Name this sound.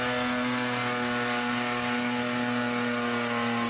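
car engine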